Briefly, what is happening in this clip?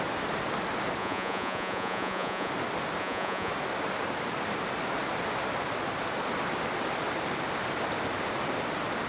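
Steady rush of river water pouring over a shallow rock ledge into whitewater.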